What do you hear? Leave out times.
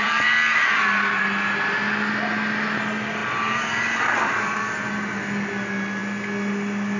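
An engine running steadily with a constant low drone.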